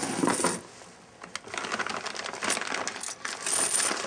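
Crinkling and rustling with small sharp clicks: a loud cluster in the first second, a short lull, then steady rustling through the rest.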